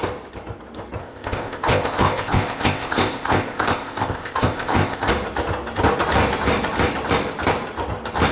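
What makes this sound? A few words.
power hammer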